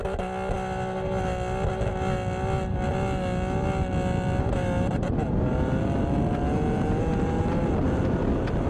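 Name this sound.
car engine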